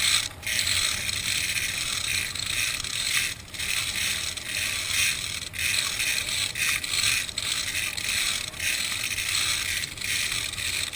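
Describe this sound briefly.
Continuous irregular metallic rattling, clicking and scraping of via ferrata carabiners sliding along the steel safety cable and boots stepping on the metal grating of a suspension bridge.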